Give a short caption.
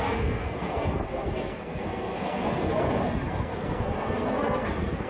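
Jet noise from Blue Angels F/A-18 Super Hornets flying over, a loud, steady rushing sound.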